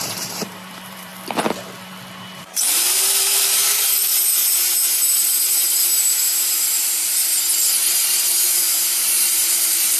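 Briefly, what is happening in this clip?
Electric angle grinder running at a steady pitch with the hiss of its disc grinding steel.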